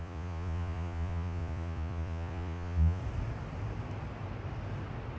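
Wind on the microphone outdoors: a low, uneven rumble over a steady hiss, with one louder gust about three seconds in.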